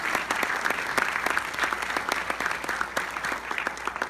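Audience applauding, many hands clapping steadily, beginning to taper off near the end.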